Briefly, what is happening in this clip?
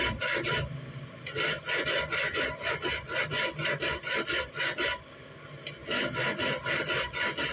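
Hand file rasping back and forth on a small steel rifle part clamped in a bench vise, in six bouts of quick strokes with short pauses between. The part is being filed down so the rifle's hammer will catch and lock.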